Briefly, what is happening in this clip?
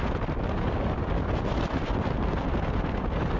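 Wind rushing over an action camera's microphone while riding a road bike at speed: a steady noise, strongest in the low end, with no pauses.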